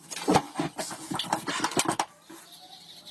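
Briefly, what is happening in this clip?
Clicks and metallic clunks from an air rifle being handled.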